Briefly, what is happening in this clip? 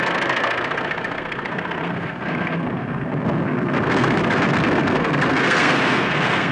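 Building demolition.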